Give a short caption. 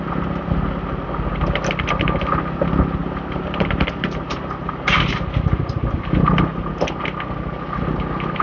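Motorbike engine running steadily while riding, with wind buffeting the microphone in irregular gusts.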